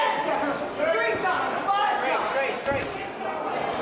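Several people talking and calling out at once, with a few short knocks among the voices.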